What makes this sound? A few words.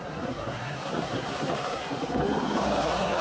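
track loader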